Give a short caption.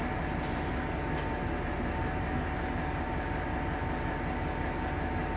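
Hastings DEMU diesel-electric train running on the line, heard from the cab, with the steady drone of its English Electric 4SRKT diesel engine.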